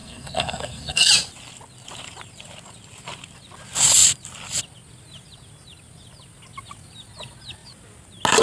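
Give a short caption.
Chickens clucking in the background, with occasional sharp knocks and clatters from hands-on cooking work.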